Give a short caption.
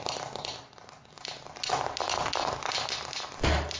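A run of about a dozen separate thunks, irregularly spaced, each with a low thump.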